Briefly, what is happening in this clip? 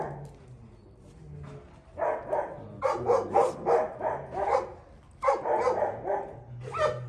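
Dogs barking in repeated bouts over a slaughtered calf that they are feeding on.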